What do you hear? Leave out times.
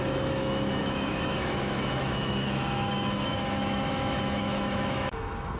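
Motor vehicle driving, heard from inside: a steady engine hum over road noise.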